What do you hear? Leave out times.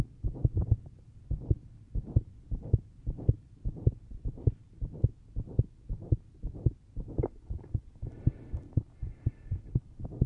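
A person's heartbeat heard through a stethoscope fitted with a lapel mic: fast, dull thumps coming very irregularly.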